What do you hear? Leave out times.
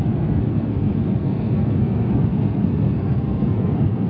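Steady roar of jet engines and rushing air inside an airliner cabin in flight.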